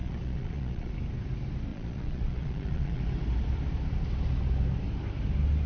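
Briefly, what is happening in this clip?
Street traffic.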